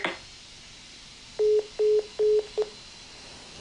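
A phone's call tone: four short, evenly spaced beeps at one steady pitch, the last cut short. The call has ended.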